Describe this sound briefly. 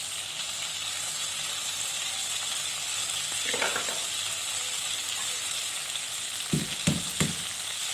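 Ground spice paste sizzling steadily as it fries in oil in an aluminium wok.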